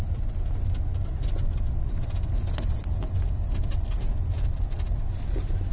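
Steady low rumble of a car driving slowly over rough unpaved ground, heard from inside the cabin. Two brief sharp clicks come about two and a half seconds in.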